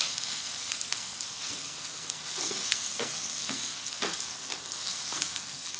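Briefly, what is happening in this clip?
Food sizzling in oil on an electric grill plate: a steady hiss, with scattered clicks of utensils against the plate.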